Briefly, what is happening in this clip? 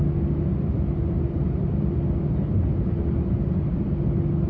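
Steady cabin noise inside an Airbus A319 taxiing at low speed: an even hum with a constant low tone.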